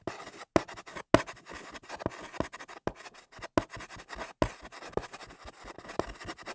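Chalk writing on a blackboard: quick scratching strokes broken by sharp taps as the chalk meets the board, stopping suddenly at the end.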